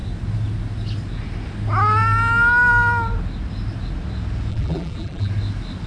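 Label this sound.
cat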